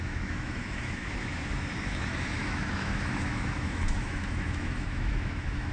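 Outdoor city traffic ambience with low rumble from wind on the microphone; a car drives past, its tyre hiss swelling about two to four seconds in.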